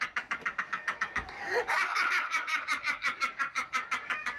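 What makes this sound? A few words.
laughter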